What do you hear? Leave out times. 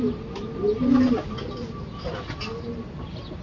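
Racing pigeons cooing softly, a steady run of low, repeated coos.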